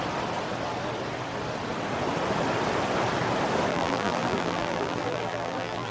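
Ocean surf washing onto the beach: a steady rushing that swells a little about halfway through and eases off near the end.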